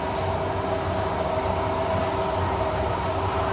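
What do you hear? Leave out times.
Singapore MRT train running steadily, heard from inside the carriage: a low rumble with a steady motor whine.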